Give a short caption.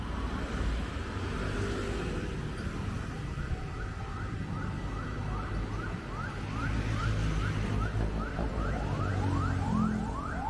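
Emergency vehicle siren in a fast yelp.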